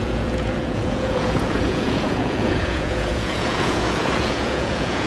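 Wind rushing on the microphone on an open chairlift ride, a steady rumbling noise with a faint steady hum underneath.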